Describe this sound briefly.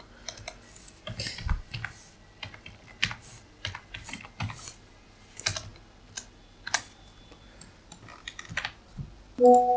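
Computer keyboard typing, irregular keystrokes and clicks.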